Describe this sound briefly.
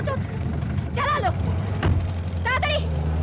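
Hindustan Ambassador car driving slowly past, its engine a steady low hum, while a person's voice calls out in several short shouts.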